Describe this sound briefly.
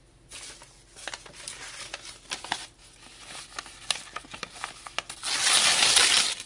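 Grey paper torn by hand into small scraps for recycled-paper pulp: many short rips one after another.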